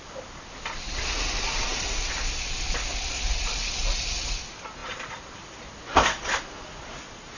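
Gas hissing out of a spray canister's nozzle held at the mouth for about four seconds, starting about half a second in and stopping abruptly. About a second and a half later come two short, sharp sounds close together.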